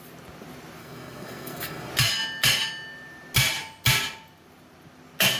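Hammer striking freshly welded steel square tubing on a hand truck frame to test whether the weld holds. The six sharp blows come in three pairs, starting about two seconds in, and each rings briefly like steel.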